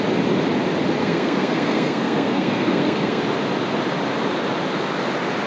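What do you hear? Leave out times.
Ocean surf washing steadily onto a beach.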